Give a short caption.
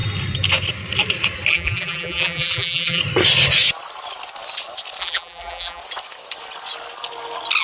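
Iron window grill being hand-sanded with 180-grit waterproof sandpaper to smooth it before painting.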